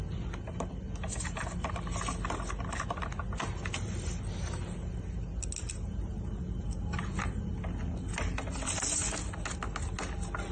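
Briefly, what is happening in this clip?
Scattered small clicks and ticks of a hand screwdriver turning small screws into a plastic dashboard fascia part, with the part being handled, over a steady low background rumble.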